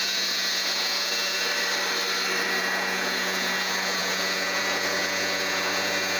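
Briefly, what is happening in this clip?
Small combined grain mill and huller running steadily.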